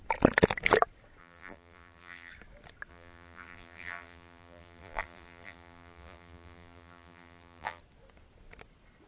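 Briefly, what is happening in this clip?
Swimming-pool water sloshing and gurgling around a camera at and below the surface.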